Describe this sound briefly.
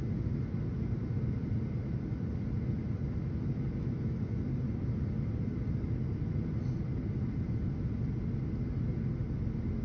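Steady low rumble of engine and airflow noise in the cabin of a Boeing 737 MAX, its CFM LEAP-1B engines at approach power as it descends to land.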